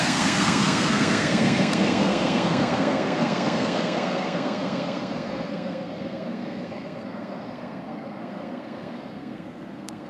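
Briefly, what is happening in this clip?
Twin-engine turboprop airplane flying low overhead.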